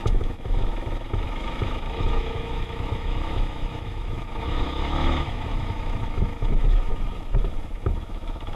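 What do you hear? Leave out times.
Dirt bike engine running while the bike is ridden, its pitch rising and falling with the throttle over a heavy low rumble.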